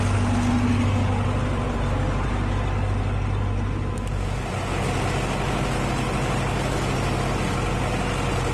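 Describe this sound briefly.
MTZ Belarus 820 tractor's four-cylinder diesel engine running hard under heavy load as the tractor works through deep forest mud: a steady, deep drone that shifts abruptly in tone a few times.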